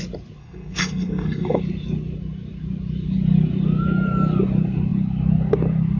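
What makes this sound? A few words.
engine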